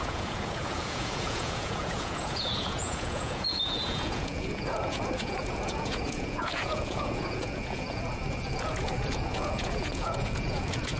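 Background ambience from a film soundtrack. It opens as a quiet outdoor hush with a few short bird chirps. About four and a half seconds in it changes to a night-street atmosphere: a steady high tone, scattered clicks and knocks, and faint murmuring voices.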